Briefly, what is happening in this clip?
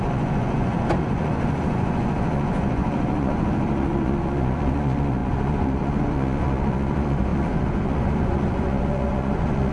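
205 series 600 subseries electric train running, heard from inside the motor car MoHa 204-602: a steady rumble of wheels on rail, a faint traction-motor whine that rises slowly at times, and a few sharp clicks.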